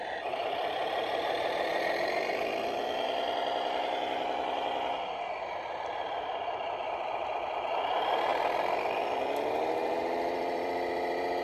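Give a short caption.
Radio-controlled model vehicle running, its engine sound rising in pitch, holding steady.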